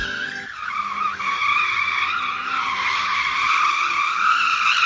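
Rear tyres of an electric-converted Ferrari 308 squealing on concrete in a smoky burnout: one long screech that wavers in pitch, with no engine note under it.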